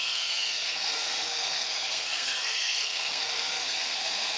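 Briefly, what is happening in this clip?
DeWalt angle grinder cutting through orange PVC pipe: a steady motor whine over the rasp of the disc in the plastic as the pipe end is trimmed square.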